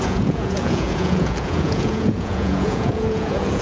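Steady low rumble of wind on the microphone of a camera carried while cycling in a large crowd of riders, with voices faintly mixed in.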